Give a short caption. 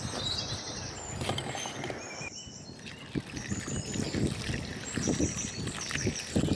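A knife cuts raw potatoes into chunks on a wooden chopping block: repeated slicing strokes, with a few sharp knocks of the blade on the wood. Birds chirp throughout.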